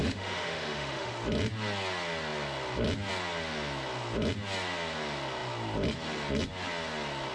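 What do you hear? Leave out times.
TM 250 two-stroke dirt bike engine running.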